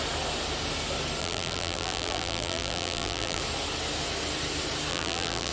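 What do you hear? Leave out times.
Stainless-steel peanut butter grinding mill (colloid mill) running steadily under load while grinding peanuts: a continuous loud motor hum with a whirring rush over it.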